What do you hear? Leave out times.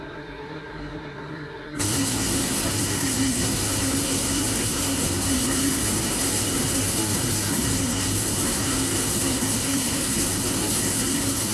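Steady jet engine and airflow noise heard inside a MiG-31BM's cockpit.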